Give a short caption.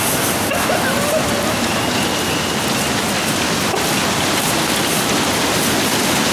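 Chickens clucking faintly: a few short, sharp calls.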